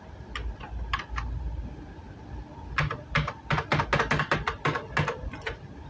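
Computer keyboard keys clicking: a few scattered taps, then a quick run of about fifteen keystrokes starting about three seconds in and lasting around two seconds, as the Tab key is pressed repeatedly to cycle the Alt+Tab window switcher.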